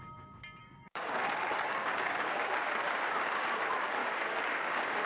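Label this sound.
applause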